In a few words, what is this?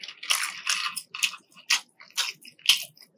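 chewing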